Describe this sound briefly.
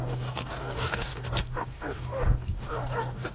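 A flock of chickens clucking and squawking, many short calls overlapping throughout.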